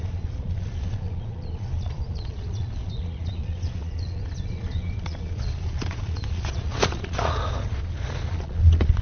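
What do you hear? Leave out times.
Small birds singing in short high chirps over a steady low rumble.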